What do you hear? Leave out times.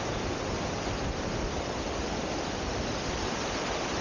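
Ocean surf breaking and washing through shallow water, a steady rushing wash, with wind buffeting the microphone.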